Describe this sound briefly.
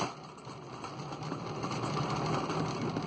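A store cart rolling fast along the floor: a steady rumble that builds.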